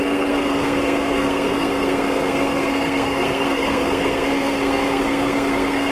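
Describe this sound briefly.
Short Tucano T1 in flight: the steady drone of its Garrett TPE331 turboprop engine and propeller, with a held whine over a broad rushing noise.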